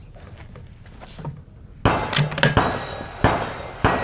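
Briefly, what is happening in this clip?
.22LR rimfire rifle, a Vudoo V-22, firing a string of shots at steel targets, with hits ringing on the steel.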